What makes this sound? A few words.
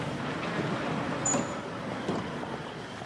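car engine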